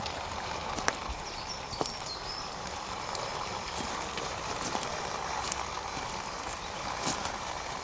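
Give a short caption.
Radio-controlled Swift Sixteen Tin Turtle model locomotive running steadily with a train of wagons in tow, a continuous running sound with scattered sharp clicks from the wheels on the track.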